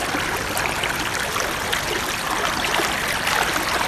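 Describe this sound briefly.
Shallow spring-fed stream running and rippling over rocks, a steady babble of water.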